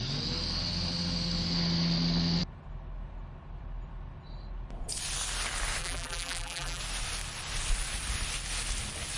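A click, then an Ikon electric mini chopper's motor spinning up and running steadily for about two and a half seconds before cutting off. After a short lull, a steady crackling hiss from the pan of white sauce begins and runs on.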